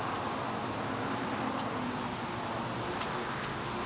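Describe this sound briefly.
A steady, loud mechanical drone like road traffic, with a faint hum in it. Over it come a few light, sharp clicks of small parts being handled as the carburetor is fitted.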